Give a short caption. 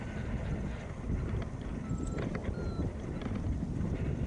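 Wind rushing over the microphone of a selfie-stick camera in tandem paraglider flight: a steady low buffeting, with stronger gusts every so often.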